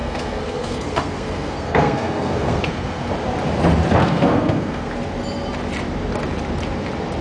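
A steady machine hum, with a sharp knock about one and a half seconds in and a cluster of clunks between about three and a half and four and a half seconds in.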